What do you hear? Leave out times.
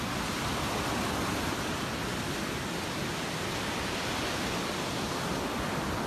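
Gulf of Mexico surf breaking in small waves and washing up the sandy shore, a continuous rushing wash that swells louder a couple of times. Wind buffets the microphone.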